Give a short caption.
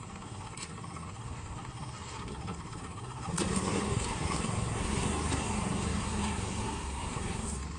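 Captain 280 4WD compact tractor's diesel engine running steadily under load, driving a rear-mounted rotavator that is tilling the soil.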